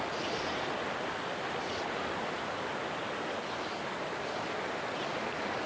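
Shallow river rapids rushing steadily over stones.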